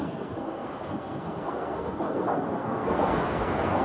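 Jet noise from a low-flying twin-engine Boeing 767 airliner: a steady rushing sound that grows gradually louder as the plane approaches.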